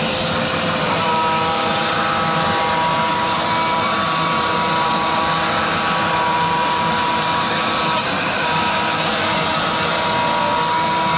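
CNC router milling maple plywood: the spindle and bit cutting under a steady hiss of a vacuum nozzle clearing the chips, with machine whines that set in about a second in and change pitch as the head moves along the toolpath.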